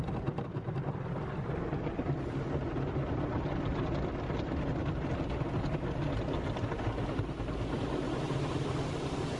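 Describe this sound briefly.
Automatic car wash heard from inside the car.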